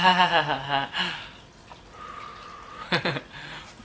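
A person's laughter and drawn-out vocal sounds in the first second, then a short falling vocal sound a little after three seconds in.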